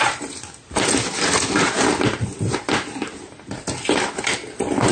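Small items being packed back into a leather handbag: scattered rustling and crinkling with light clicks and knocks.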